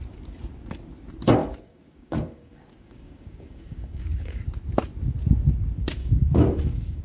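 Wood fire burning in a steel drum fire pit, crackling with a handful of sharp, separate pops over a low rumble; the loudest pop comes about one and a half seconds in.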